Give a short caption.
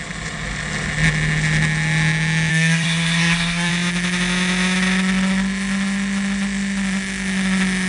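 Motorcycle engine running at steady cruising revs while riding.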